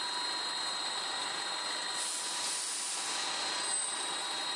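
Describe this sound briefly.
Sludge dewatering screw press and its drive running: a steady machine noise with a high, constant whine.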